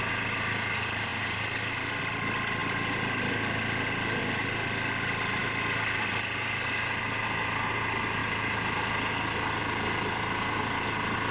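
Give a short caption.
Carlton SP4012 stump grinder's gasoline engine running steadily at working speed while its cutter wheel grinds into a stump.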